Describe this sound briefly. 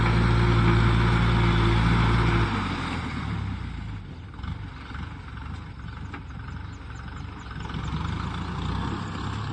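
Tractor diesel engine running under load while working a muddy field.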